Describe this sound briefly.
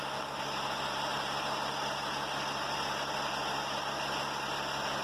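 Semi truck's diesel engine idling steadily under a broad hiss.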